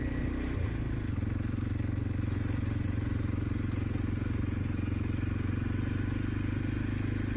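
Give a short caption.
Small dual-sport motorcycle's engine running steadily at low road speed.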